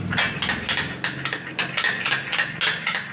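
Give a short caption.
Metal spoon stirring a thick mix of pizza sauce, ketchup and mayonnaise in a small glass bowl, clinking and scraping against the glass in a quick, irregular run of light clicks.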